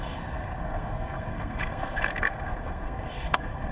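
Steady wind rush on the microphone of a moving bicycle, mixed with tyre noise on asphalt. A few light clicks come about two seconds in, and one sharp click comes near the end.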